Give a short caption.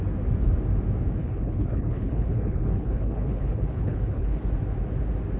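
A car being driven, with a steady low rumble of road and engine noise heard from inside the cabin.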